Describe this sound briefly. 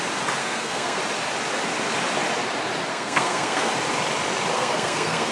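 Steady city street ambience: a continuous wash of passing traffic noise with a few faint ticks.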